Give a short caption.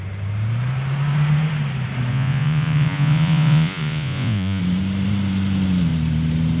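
Compact pickup truck's engine pulling hard as the truck drives up a grassy field toward the microphone.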